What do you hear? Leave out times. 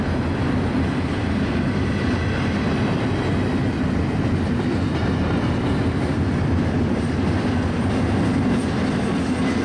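Empty double-stack container train's well cars rolling past close by: a loud, steady noise of steel wheels on rail that holds level throughout.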